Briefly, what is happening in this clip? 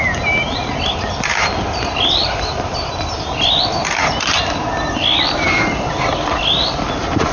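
Camera shutter clicking in sharp single clicks and quick pairs, scattered through, over small birds chirping and singing.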